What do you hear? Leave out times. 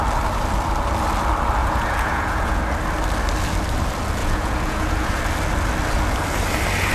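Jet airliner engines heard across the airfield, a steady rushing noise.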